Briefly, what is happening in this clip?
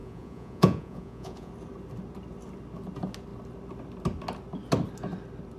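Screwdriver clicking and scraping on the screws and metal parts of a wall receptacle: irregular sharp ticks and taps.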